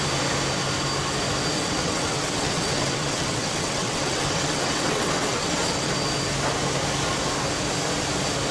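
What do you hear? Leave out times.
Steady roar and low hum of steelworks plant machinery.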